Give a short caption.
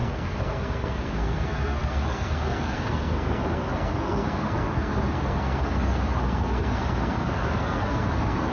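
Steady road traffic noise, a continuous low rumble with no distinct events.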